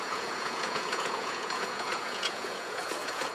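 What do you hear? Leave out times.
Hunslet quarry 0-4-0 saddle tank steam locomotive Jack Lane working a narrow-gauge passenger train.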